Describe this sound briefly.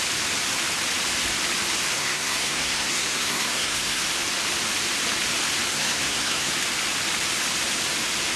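Running water making a steady, even rush, with no separate splashes or drips.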